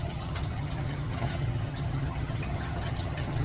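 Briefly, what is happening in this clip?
A Chinese cleaver chopping braised goose feet on a thick wooden chopping block: a few sharp chops.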